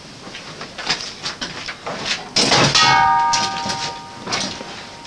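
A sudden loud metallic clang about three seconds in, ringing on with several clear tones that die away over a second or two, among a few faint knocks.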